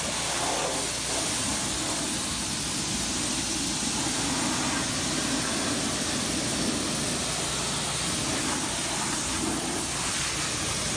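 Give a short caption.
Kranzle K1322TS electric pressure washer's water jet spraying mud off a truck's wheel well and tyre: a loud, steady hiss of spray, its tone shifting a little as the jet moves over the surfaces.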